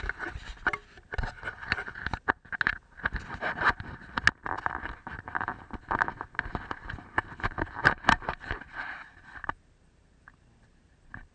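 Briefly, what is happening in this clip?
Handling noise on an Evolio iSmart action camera.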